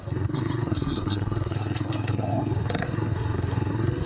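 Motorcycle engine running at a steady speed as the bike is ridden along the road, heard from on the bike, with rapid, even firing pulses and no change in pitch.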